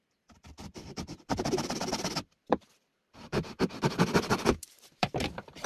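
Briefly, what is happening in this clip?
Backsaw cutting a softwood board in two spells of quick strokes.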